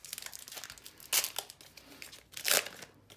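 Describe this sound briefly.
Baseball card pack wrappers crinkling and being torn open.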